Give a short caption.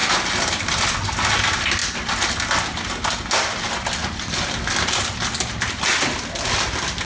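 A plastic packet of dried rice noodles crinkling and crackling as it is torn open and handled, with the dry noodles rustling inside, in a steady run of irregular crackles.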